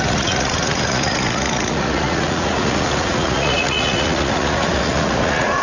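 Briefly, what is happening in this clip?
Busy city street at night: steady traffic noise from cars and motorbikes mixed with the chatter of a crowd.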